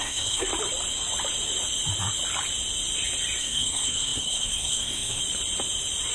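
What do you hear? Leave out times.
Steady high-pitched insect chorus, several shrill tones sounding at once without a break, with a few faint soft knocks.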